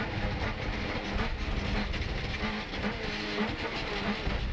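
Rally car's engine and chassis heard from inside the cabin as the car comes off full throttle and brakes hard for a tight chicane: the steady high engine note breaks off, and the revs drop low and waver under heavy rumble and rattle from the car and the road.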